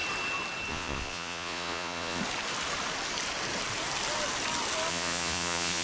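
Steady rush of churning whitewater around a kayak, with a thin high tone during the first couple of seconds.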